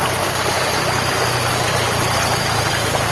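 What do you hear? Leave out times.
Steady rushing of a shallow stream pouring over rocks.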